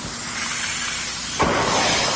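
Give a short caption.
Hot-water extraction cleaner drawing suction through a clear plastic upholstery hand tool: a steady hiss.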